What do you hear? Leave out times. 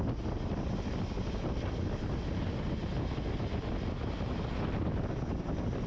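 Wind rushing over the microphone with the engine and tyre noise of a motorcycle cruising along a road, steady throughout.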